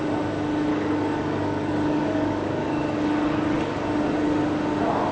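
Ormac 833 Challenger toe-lasting machine running idle, its motor giving a steady hum with a constant low tone.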